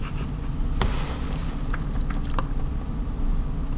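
A few faint clicks of a computer keyboard and mouse, one about a second in and a quick cluster a little past halfway, over a low steady room hum.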